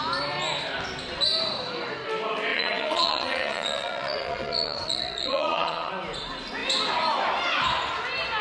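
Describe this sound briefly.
Basketball bouncing on a hardwood gym floor during play, mixed with shouting and talk from coaches and spectators, echoing in a large hall.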